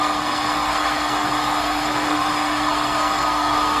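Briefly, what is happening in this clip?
A 5 W diode laser engraver (Algolaser DIY kit) running while it cuts MDF: a steady fan-like whoosh with a thin whine that creeps up slightly in pitch.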